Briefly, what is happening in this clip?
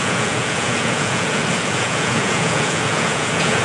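Heavy rain falling steadily on trees, leaves and roofs: a dense, even hiss that holds without a break.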